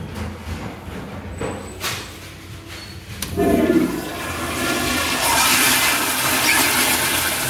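Zurn commercial toilet flushed by its chrome flushometer valve. A loud gush of water comes about three seconds in, then a steady, hissing rush of water through the bowl.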